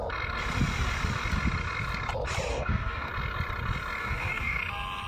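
Electric drive motors and gearboxes of a radio-controlled toy excavator whining steadily as it swings and raises its arm, cutting out briefly twice, over a low, uneven rumble.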